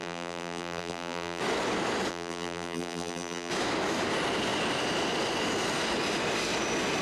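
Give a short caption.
R46 subway train running on the track, a loud steady rumble of wheels on rail with high-pitched wheel squeals coming and going several times.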